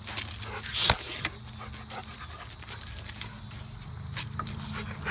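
A puppy's short breathy noises mixed with scuffing and clicks of movement, with a sharp noise about a second in and a breathy burst near the end, over a steady low hum.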